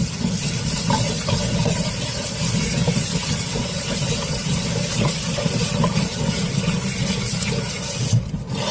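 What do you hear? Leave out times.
Kitchen tap running into a sink while okra is washed by hand.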